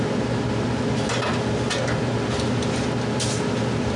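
About five short, faint clicks and knocks scattered through the middle, over a steady low electrical hum.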